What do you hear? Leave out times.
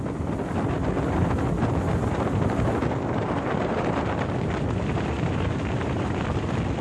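Wind buffeting the microphone as a small aluminium fishing boat runs across a lake under power, with the steady hum of its outboard motor and water rushing along the hull underneath. The noise is loud and constant throughout.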